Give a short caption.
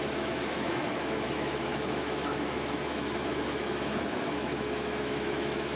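CAT 320D2 hydraulic excavator working, its diesel engine running steadily together with the machine's mechanical noise.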